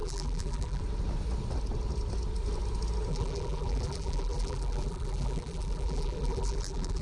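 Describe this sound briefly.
Steady, loud wind rumble on a GoPro's microphone from a bicycle moving at race speed in a criterium, with a few faint scattered clicks.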